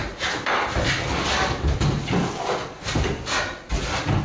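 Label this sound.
plastering trowel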